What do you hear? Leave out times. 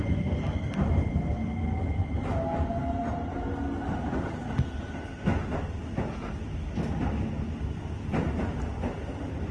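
Electric commuter train running at speed, heard from inside the car: a steady wheel-on-rail rumble with repeated clicks from rail joints.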